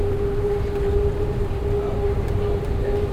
At the Narita Airport Terminal 2 - a repeated automatic female voice announcement at the moving staircase.
Voices of passing by passengers.
international city scapes - topographic field recordings and social ambiences
28 June 2011, ~18:00